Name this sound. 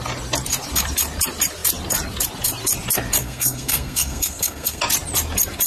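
ratchet wrench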